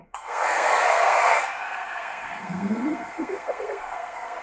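Pink handheld hair dryer switched on about half a second in, blowing air on the back of the neck and head. It runs loudest for about a second, then settles to a lower, steady blowing with a faint whine.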